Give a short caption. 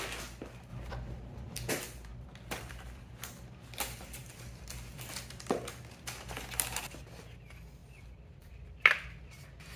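Large clear plastic cover sheet crinkling and rustling in long surges as it is pulled and gathered off a packing crate.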